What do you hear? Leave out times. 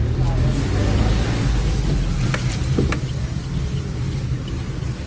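Car driving on a wet road, heard from inside the cabin: a steady low rumble of engine and tyres.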